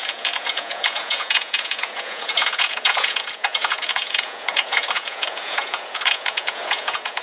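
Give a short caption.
Irregular light metallic clinks and ticks of a hand wrench working a 15 mm bolt loose a little at a time, just above a lawn tractor's transaxle pulley, with metal knocking on metal.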